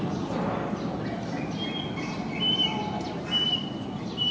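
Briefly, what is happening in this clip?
A bird chirping.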